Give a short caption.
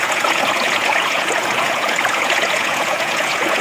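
Small mountain brook running over a low rocky step into a shallow pool: a steady splashing of water, with a slightly louder splash now and then.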